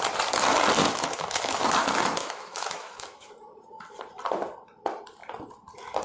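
Clear plastic packaging bag crinkling as it is handled for about three seconds, followed by sparser rustles and clicks of a paper booklet being handled.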